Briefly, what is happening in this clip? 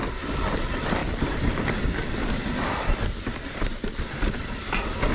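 Mountain bike riding down a dirt trail, heard from an action camera: tyres rolling over dirt with scattered rattles and clicks, and wind rumbling on the microphone.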